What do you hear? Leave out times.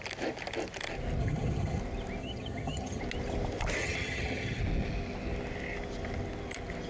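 Choppy lake water lapping and ticking against a bass boat's hull.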